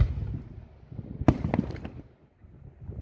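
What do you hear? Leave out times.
Daylight fireworks shells bursting overhead.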